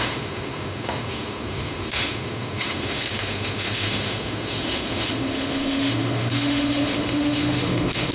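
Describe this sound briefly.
Diced pork and tomatoes sizzling in a non-stick frying pan, a metal spoon clicking and scraping against the pan as they are stirred.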